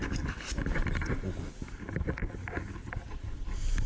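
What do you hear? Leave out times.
Irregular knocks, thuds and rustling of people moving about a small boat and handling fishing rods and gear, with rumbling buffeting on the body-worn microphone.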